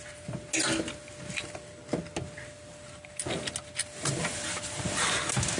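Scattered light clicks and scrapes of a hand tool working the hold-down screw on a turbocharger's VGT actuator, a few separate ticks spread about a second apart, with a faint steady thin tone underneath.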